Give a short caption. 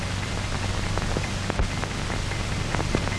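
Old film soundtrack noise with no narration: a steady hiss over a low hum, with scattered crackles and pops.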